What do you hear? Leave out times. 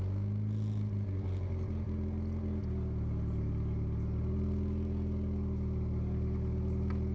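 Turbocharged 16-valve four-cylinder engine of a VW Corrado idling steadily.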